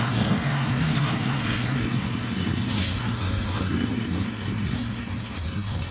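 Steady low hum of an engine running, its pitch shifting slightly about three and a half seconds in, with a steady high-pitched whine above it.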